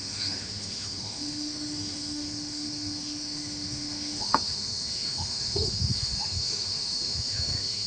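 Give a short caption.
Steady high-pitched chirring of insects such as crickets or cicadas.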